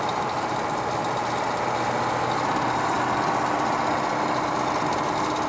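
KAMAZ 5320 truck heard from inside its cab while driving on the highway: its V8 diesel running steadily, mixed with road and wind noise.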